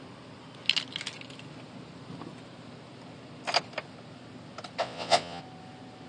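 Ignition keys jangling and clicking as the key is put in and turned to the on position, several sharp metallic clicks with the loudest near the end; the engine is not running. A faint steady tone comes in near the end.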